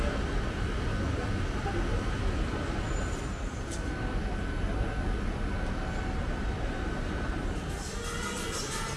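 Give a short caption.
Steady city traffic noise, a constant low-heavy rumble of street traffic with no single vehicle standing out.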